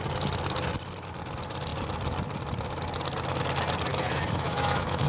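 Supercharged funny car engine idling, a steady low drone that grows slowly louder.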